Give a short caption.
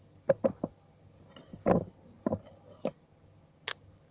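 Irregular sharp clicks and taps of a soldering iron and fingers against a CRT TV's circuit board during resoldering of cracked solder joints, about nine in all, in small clusters, over a steady low hum.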